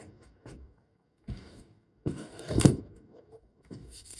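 Steel-frame machine being set down on a wooden workbench: a sharp click, a knock, then one heavy thud a little under three seconds in, followed by lighter rustling and handling clicks near the end.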